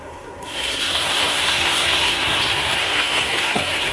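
Moong dal batter sizzling on a hot, oiled nonstick tawa over high heat, with a steady crackling hiss that starts about half a second in as the batter hits the pan.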